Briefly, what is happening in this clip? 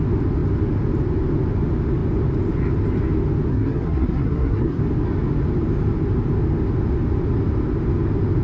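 Steady in-cabin drone of an Airbus A220 in flight, from its Pratt & Whitney PW1500G geared turbofans and the airflow past the fuselage: a deep, even rumble with a faint steady high tone above it, during the descent through cloud.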